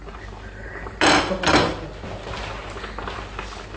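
Cookware clattering: two loud knocks of kitchen utensils or pots, about half a second apart, a little over a second in.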